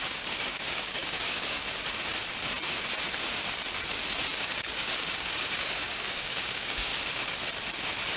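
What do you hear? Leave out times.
Steady background hiss of the recording, with no speech, brightest in the high range.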